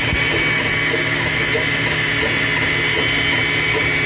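Anycubic Mega Zero 3D printer running near the end of a print: its fans hum and whine steadily while the stepper motors move the print head in short repeated buzzing moves. Two sharp knocks sound just after the start.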